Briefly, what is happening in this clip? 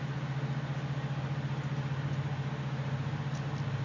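Wood lathe running, its electric motor humming steadily as the headstock step pulley spins.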